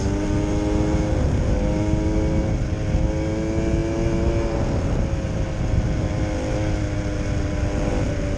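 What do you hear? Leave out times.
The small 50cc engine of an Uberscoot Evo 2x stand-up gas scooter running under way. Its pitch falls and climbs again several times as the throttle is eased and reopened.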